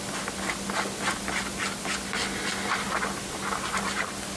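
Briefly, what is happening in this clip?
A small brush stirring epoxy on a lid.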